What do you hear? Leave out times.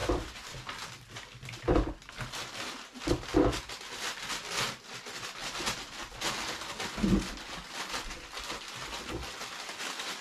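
Paper rustling and crinkling without a break as a litter of puppies tumbles about on it and tears at it. There are occasional soft thumps.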